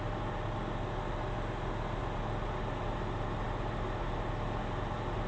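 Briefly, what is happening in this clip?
Steady cabin drone of a single-engine propeller plane's piston engine and propeller in cruise descent, heard from inside the cockpit, even and unbroken with a faint steady hum.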